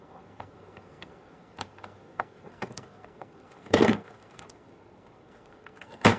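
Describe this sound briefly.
Clicks, taps and knocks of plastic and metal laptop parts and small hand tools being handled during a laptop teardown.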